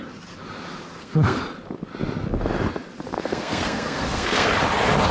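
Skis scraping and sliding across steep, firm snow, a rough hiss that builds to its loudest about four to five seconds in. About a second in there is a brief, loud sound that drops in pitch.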